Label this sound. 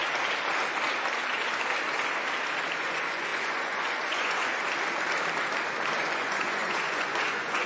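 applause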